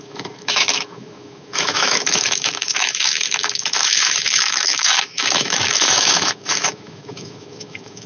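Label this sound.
plastic bag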